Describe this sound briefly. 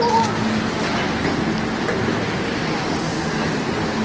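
A child's voice.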